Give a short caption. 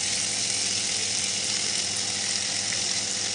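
Onion-tomato masala frying and sizzling in oil in a pan, stirred with a spatula that clicks and scrapes against the pan now and then.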